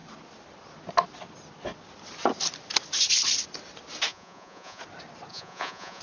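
Scattered clicks and knocks of objects being handled and set down on a wooden workbench, with a brief scraping rub about three seconds in.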